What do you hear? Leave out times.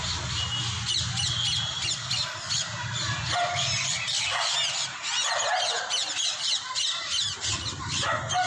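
Birds calling: many quick high chirps throughout.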